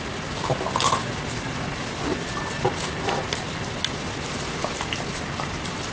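A dog gnawing open a walnut: faint, scattered cracks and crunches of the shell, the sharpest about four seconds in.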